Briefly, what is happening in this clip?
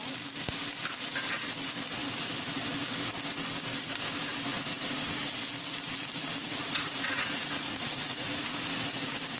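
Chopped garlic and onion sizzling steadily in hot oil in a stainless steel pot, stirred with a utensil that knocks lightly against the pot now and then.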